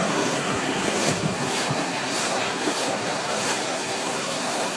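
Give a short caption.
Shallow ocean surf washing steadily, with wind buffeting the microphone and short sharp hisses of spray here and there.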